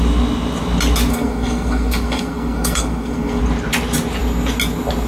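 Metal chopsticks clicking against a porcelain plate: short sharp ticks about once a second, the loudest one near the end.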